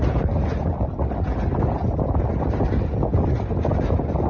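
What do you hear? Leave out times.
Steady rumble of a vehicle driving over rough ground alongside galloping horses.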